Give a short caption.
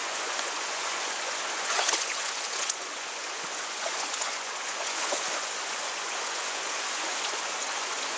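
Shallow stream flowing over stones.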